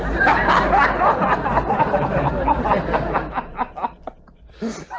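Laughter, loud for about three seconds and then fading away.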